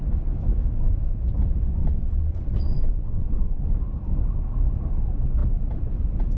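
Steady low rumble of a car's engine and tyres heard from inside the cabin while driving slowly in city traffic, with a brief high squeak about two and a half seconds in.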